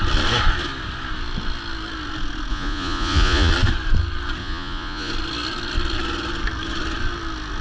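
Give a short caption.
Kawasaki KDX200 two-stroke dirt bike engine running under a rider, its pitch rising and falling with the throttle.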